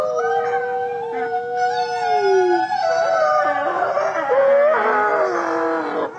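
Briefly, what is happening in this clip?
Grey wolves howling in chorus: a long steady howl slides down in pitch while other voices join at different pitches.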